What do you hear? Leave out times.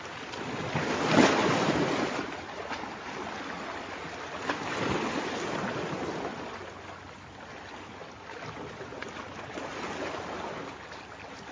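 Ocean surf breaking on a beach.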